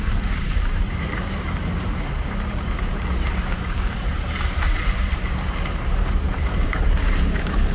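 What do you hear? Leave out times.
Wind rumbling on the microphone, with the low, steady hum of a line of cars approaching slowly.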